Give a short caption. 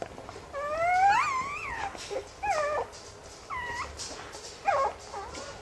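Newborn Springer Spaniel x Kelpie puppies squealing and crying as their mother licks them.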